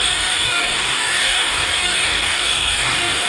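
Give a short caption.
1974 Cushman Trackster tracked vehicle's engine running steadily under way, its pitch rising and falling slightly as the machine crawls along.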